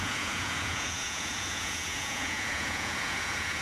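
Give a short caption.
Freefall wind rushing over a helmet camera's microphone, a loud steady roar.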